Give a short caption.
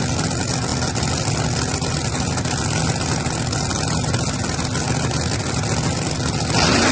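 Pro Boost drag car engine idling loud and steady at the starting line.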